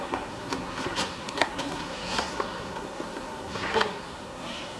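Light clicks and short scrapes of a used steel piston ring being pressed by hand down into a Toyota Caldina 2.0 cylinder bore, the ring rubbing on the bore wall. A slightly longer rub comes about four seconds in. The ring is being set square in the bore to check its end gap.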